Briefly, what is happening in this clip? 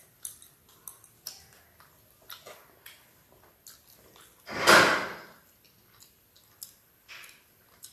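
Eating by hand at a steel plate: small wet squishes and clicks of fingers mixing rice and fish curry, with light chewing noises.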